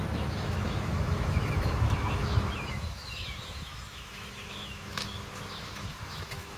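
Small birds chirping in the background over a low rumble that drops away about two and a half seconds in, with one sharp click a little later.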